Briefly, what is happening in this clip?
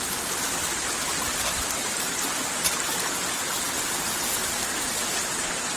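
Shallow stream running over stones and boulders: a steady rush of water.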